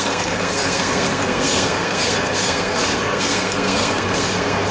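A black spatula stirring and scraping dry, ghee-coated vermicelli around a non-stick frying pan as it roasts: a steady rustling scrape in repeated strokes, about two or three a second.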